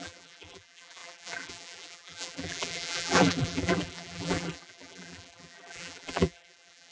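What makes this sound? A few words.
leaves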